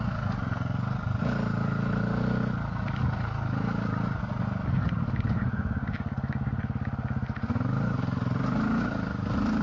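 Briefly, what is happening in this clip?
Dirt bike engine running while the bike is ridden.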